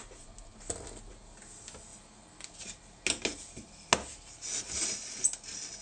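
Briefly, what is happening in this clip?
Handling noises as a wooden board and a plastic dental model are set down and shifted on a hard work surface: a few sharp knocks and clatters.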